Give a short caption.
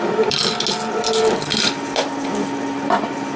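Small 3D-printed plastic parts and hand tools clicking and knocking on a wooden workbench as they are picked up and set down: a few scattered sharp taps.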